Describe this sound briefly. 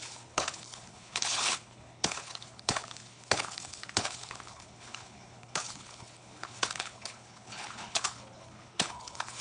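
A block of dry ice being broken apart into chunks.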